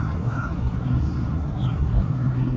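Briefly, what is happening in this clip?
A few faint bird chirps, each a short rising or falling note, over a steady low rumble.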